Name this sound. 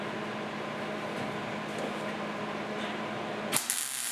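welder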